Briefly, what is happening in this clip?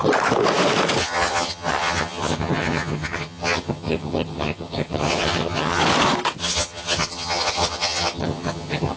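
Plastic and foil snack packaging crinkling and rustling as bags and wrappers are handled and torn open, with many sharp crackles and clicks.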